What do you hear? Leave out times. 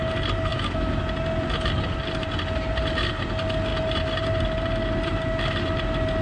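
Tractor and towed field sprayer running steadily across the field, a continuous machine drone with a steady high whine over it.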